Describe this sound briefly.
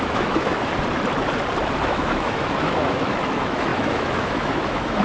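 Rushing river water, a steady even flow.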